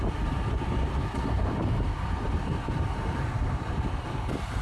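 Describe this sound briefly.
Riding on a motorcycle: wind buffeting the microphone over the engine and road noise.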